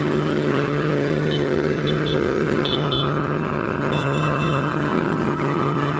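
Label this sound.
vehicle engine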